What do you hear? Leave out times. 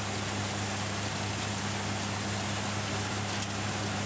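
Valasumani multicrop thresher running steadily while threshing white maize: a constant rushing noise over a steady low hum.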